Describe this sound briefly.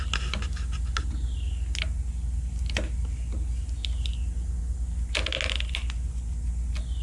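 A pick tool prying and scraping hot glue off the aluminum housing of a Cummins VGT turbo actuator.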